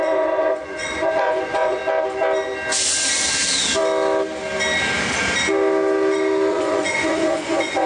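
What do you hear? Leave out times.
Amtrak GE P42DC Genesis diesel locomotive's multi-note air horn sounding in long blasts with short breaks as the train passes close by.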